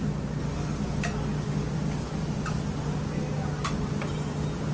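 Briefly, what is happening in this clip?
Oyster omelettes frying on a flat iron griddle: a steady sizzle.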